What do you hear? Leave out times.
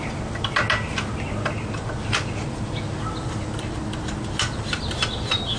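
A few sharp metal clicks and taps of a wrench working loose the carburetor on a Willys 4-134 engine.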